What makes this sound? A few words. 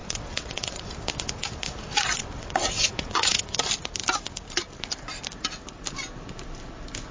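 fork scraping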